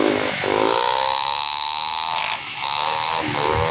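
Motorcycle engine revving, its buzzing pitch climbing and falling, with a short dip about two seconds in.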